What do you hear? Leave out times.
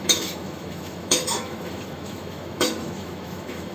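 Steel spatula stirring a masala of soya chunks in a metal kadhai, knocking and scraping against the pan in about five sharp clinks.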